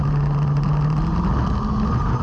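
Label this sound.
race car engine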